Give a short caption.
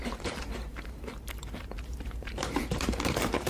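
Close-miked chewing of a Japanese candy: irregular crunching and wet mouth clicks.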